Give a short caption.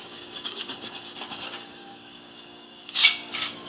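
A small brush rubs shoe polish onto a leather boot with faint, quick strokes.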